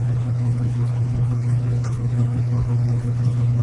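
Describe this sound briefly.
Washing machine running: a steady low hum with an even whir over it that does not change, and a few faint clicks now and then.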